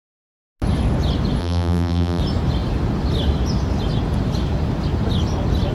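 Outdoor city street ambience that starts about half a second in: a steady low rumble of traffic, with small birds giving repeated short, high chirps over it.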